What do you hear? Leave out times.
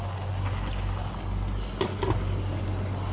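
A pot of chicken feet simmering in a thick sauce over a gas burner, with a steady low hum underneath. A slotted spoon stirs through it.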